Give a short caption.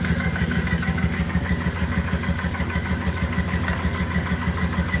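Anyang ST C41-15 self-contained air power hammer (15 kg ram) switched on.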